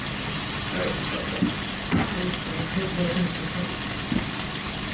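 Salisbury steak patties sizzling in oil in a black skillet: a steady frying hiss. Two sharp clicks break through, about one and a half and two seconds in.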